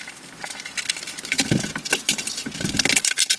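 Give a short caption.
Irregular clicks, knocks and light metallic clinks of tile-setting work: tiles, clips and tools tapping against each other and the wall, with quieter scraping between.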